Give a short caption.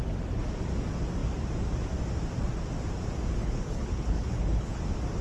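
Steady rushing of water from the Ras el Ma mountain spring flowing into the Fouara river.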